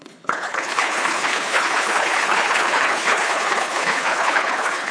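Conference audience applauding, breaking out suddenly about half a second in and holding steady.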